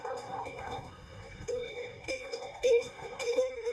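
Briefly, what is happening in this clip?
Large cowbells worn by costumed devils clanging continuously and rapidly as the wearers run.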